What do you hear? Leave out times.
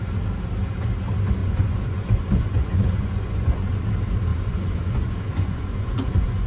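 Miniature ride-on train running along its track, heard from inside its small cab.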